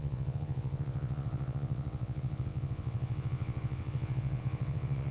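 Motorcycle engine idling steadily, with a fast, even pulse.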